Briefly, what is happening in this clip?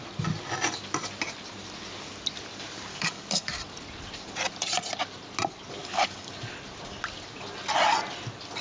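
Kitchen work with water splashing and sloshing, and scattered sharp clicks and knocks of utensils.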